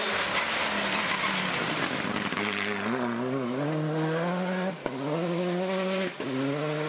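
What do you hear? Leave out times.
Rally cars driven hard on a gravel stage, engines revving high and dropping again and again as they lift, brake and change gear.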